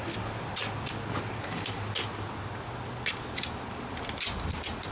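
Black duct tape being pulled off the roll and torn by hand: a series of short, sharp crackling rips.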